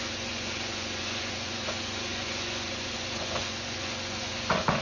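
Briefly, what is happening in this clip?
Chicken and macaroni sizzling in a frying pan as a wooden spatula stirs and scrapes through it, with a steady hiss and occasional small clicks.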